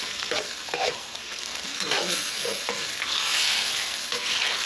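Lobster pieces being stirred in a wok of sizzling, bubbling ginger-and-garlic sauce, just boiled up with chicken stock and cornstarch. A steady sizzle with a few sharp knocks of the utensil against the wok.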